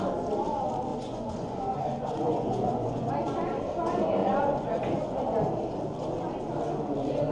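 A 7x7 speed cube being turned fast by hand: a quick, uneven run of plastic clicks and clacks from its layers. There is a murmur of voices behind it.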